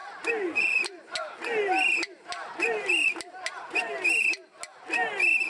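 Mikoshi bearers shouting a rhythmic chant in unison as they carry a portable shrine, a falling-pitch call about once a second. Sharp clicks come between the calls.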